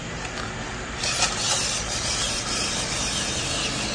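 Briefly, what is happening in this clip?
Small 1/18-scale RC crawler's electric motor and gearbox whirring as it drives over loose gravel.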